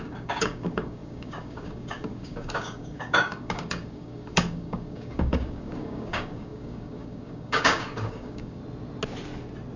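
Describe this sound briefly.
Irregular clicks, taps and small clattery knocks of a screwdriver undoing the screws on the aluminium U-channel of a plastic Nerf blaster, with handling knocks on the blaster and the screws rattling.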